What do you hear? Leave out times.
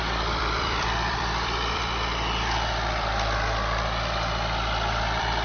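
Farm tractor engine running steadily under load as it tows a trolley heavily loaded with sugarcane.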